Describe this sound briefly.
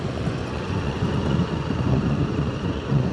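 City road traffic: engines running under a steady rumble.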